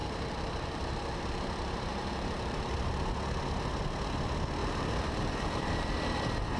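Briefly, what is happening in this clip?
Racing kart engine heard from on board, its pitch rising and falling as the driver brakes and accelerates through the corners, with steady wind noise.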